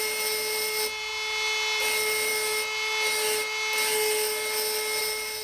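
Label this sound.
rotary tool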